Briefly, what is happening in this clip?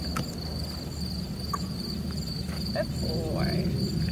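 Crickets trilling in one steady, high-pitched tone, with a few sharp clicks scattered through.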